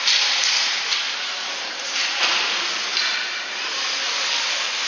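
Ice hockey play: skate blades scraping and carving the ice in a steady hiss, with several sharp clacks of sticks and puck.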